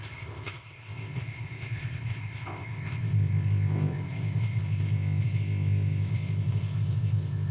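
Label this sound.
rotisserie motor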